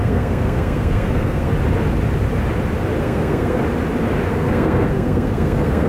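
Steady low rumbling noise from the erupting Fagradalsfjall volcano, with a slight brightening about four and a half seconds in.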